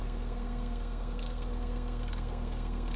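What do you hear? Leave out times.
An engine idling steadily, with scattered light clicks and rattles of a hand-worked chain hoist's chain.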